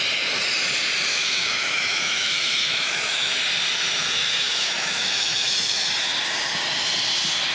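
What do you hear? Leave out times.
Steam locomotive hissing loudly and steadily as it vents steam while pulling away.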